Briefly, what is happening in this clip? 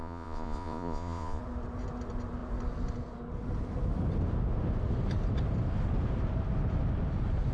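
A train running past on the tracks beside the trail, with a steady whine over its rumble.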